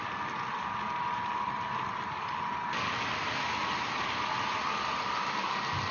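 Märklin HO model train running on the layout track: a steady electric-motor whine over the rolling noise of the wheels, as a container freight train passes. A higher hiss comes in abruptly about halfway through.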